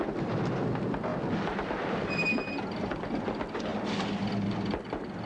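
Military truck rumbling and rattling over a dirt road, with a short high squeal about two and a half seconds in.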